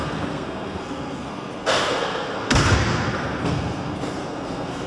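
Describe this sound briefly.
A basketball bouncing on a hardwood gym floor.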